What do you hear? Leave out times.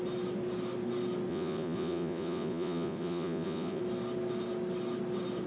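Laser engraver running as it engraves a wooden drumstick turning on a rotary attachment: a steady hiss and hum.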